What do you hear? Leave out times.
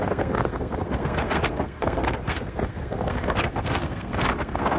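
Wind buffeting the phone microphone on the open top deck of a moving double-decker tour bus, with road and vehicle noise underneath.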